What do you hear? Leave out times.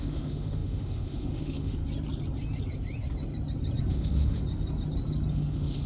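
Open countryside ambience: a steady low rumble of wind.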